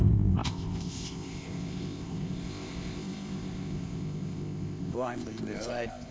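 A loud, steady low rumble that starts suddenly, with a man's voice beginning to speak near the end.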